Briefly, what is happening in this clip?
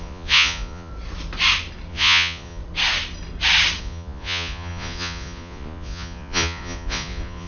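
Wood chips being swept up with a brush.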